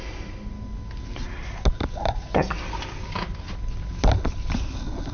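A few short sharp clicks and taps, the loudest about two seconds in and again just past four seconds, as a plastic syringe is handled, dipped into soft clay paste and drawn full.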